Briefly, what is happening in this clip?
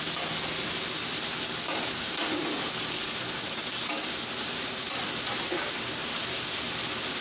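Shrimp and other food sizzling on a hot griddle top with a steady frying hiss. A metal spatula flipping the shrimp clicks and scrapes sharply against the griddle about a dozen times, irregularly.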